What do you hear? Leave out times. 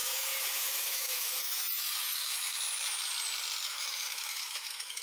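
Angle grinder with a 4½-inch cut-off wheel grinding through the sheet-metal welds of a radiator support in three long passes, briefly easing off between them.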